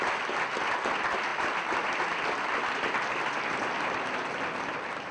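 Audience applauding, a steady dense clapping that slowly thins out near the end.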